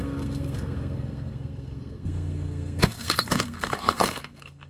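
Car engine running low and steady as the tyre rolls forward. About three seconds in, a quick run of sharp cracks and clinks as the tyre crushes and shatters a brittle blue plate, lasting about a second and a half.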